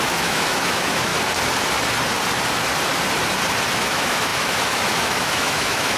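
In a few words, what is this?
rain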